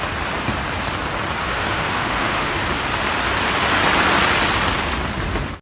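Steady rain falling on garden plants, a little louder about four seconds in, cutting out abruptly near the end.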